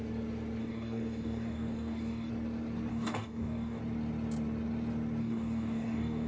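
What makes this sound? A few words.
engine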